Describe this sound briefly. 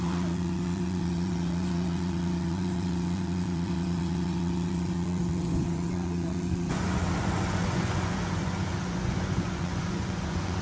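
Steady multi-tone hum of a large multi-rotor agricultural drone used for spreading granular fertilizer.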